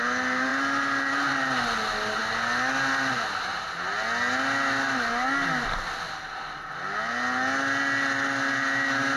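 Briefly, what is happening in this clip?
Ski-Doo 800R two-stroke twin snowmobile engine revving in about eight throttle bursts while riding through snow, each one climbing in pitch, holding briefly and dropping back.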